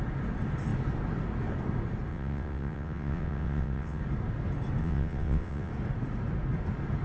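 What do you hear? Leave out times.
Steady road and engine noise of a car driving at highway speed, heard inside the cabin: a constant low rumble of tyres and engine.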